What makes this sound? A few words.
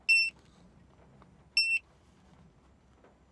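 scan tool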